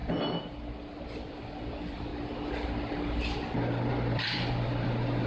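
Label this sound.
wine press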